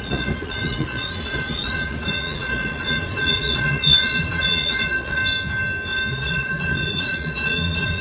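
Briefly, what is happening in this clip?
Two short train horn blasts.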